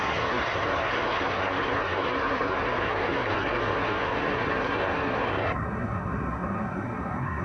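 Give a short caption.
Boeing 747 freighter jet engines running with a steady, loud roar.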